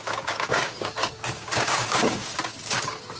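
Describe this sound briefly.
Papers, a paper shopping bag and plastic bags being handled and sorted on a table: irregular rustling and crackling with small knocks as items are picked up and set down.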